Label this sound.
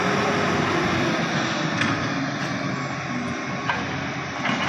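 vehicle engine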